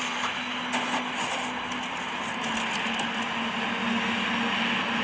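Steady low mechanical hum held at one pitch, over an even hiss of background noise.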